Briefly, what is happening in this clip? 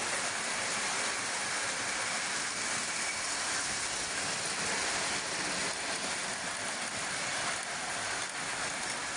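Lionel post-war O-gauge steam locomotives and tinplate passenger cars running on toy track: a steady rolling train noise.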